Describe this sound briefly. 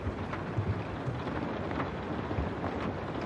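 Steady rain falling, with scattered sharp taps of individual drops.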